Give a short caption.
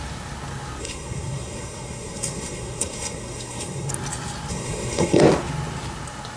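Handling of a plastic breadboard on a pressed-wood mounting base.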